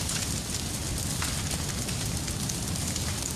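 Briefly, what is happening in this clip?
Vegetation fire burning through dry brush and leaf litter on a cleared hillside: a steady rush of flame with many sharp crackles and pops throughout.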